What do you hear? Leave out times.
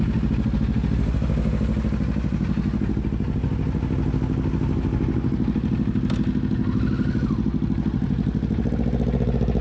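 Motorcycle engine running with a steady low rumble.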